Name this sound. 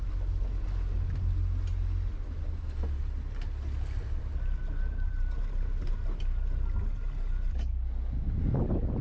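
boat engine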